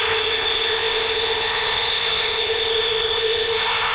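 Dremel rotary tool running at medium speed, its polishing wheel buffing a coin: a steady high whine. Near the end the pitch rises briefly as the wheel is lifted off the coin.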